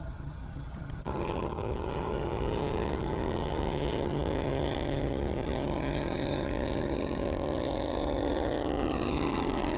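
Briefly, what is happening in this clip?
Low rumble of wind on the microphone.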